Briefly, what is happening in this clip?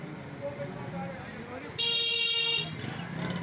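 Busy street ambience with people's voices and passing motorcycles.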